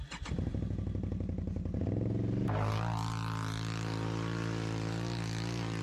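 Can-Am ATV's V-twin engine idling with a pulsing beat, then revved up a little under three seconds in, held at a steady higher pitch for about three seconds, and let back down near the end.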